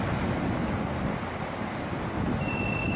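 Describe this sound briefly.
Utsunomiya LRT HU300 tram standing at the platform with its equipment running, under steady wind noise on the microphone.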